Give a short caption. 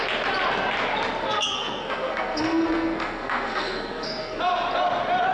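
Basketball bouncing on a hardwood gym floor during play, with short high squeaks and the voices of people talking, all echoing in a large gymnasium.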